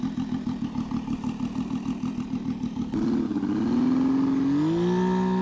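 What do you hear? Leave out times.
Saito FG-33R3 three-cylinder four-stroke radial engine on an RC model plane, running at low throttle with an even pulsing beat.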